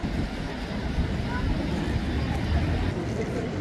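Busy city-square ambience: voices of passers-by over the low rumble of a passing vehicle, heaviest in the first three seconds.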